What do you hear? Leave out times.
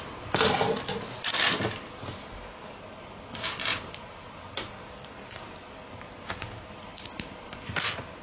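Lego bricks clicking and tapping on a wooden tabletop as pieces are picked up, set down and pressed together: scattered sharp clicks.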